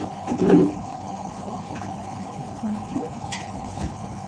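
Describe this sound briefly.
Front-loading washing machine drum turning a wet load of laundry: water sloshing and splashing in the drum over a steady machine hum.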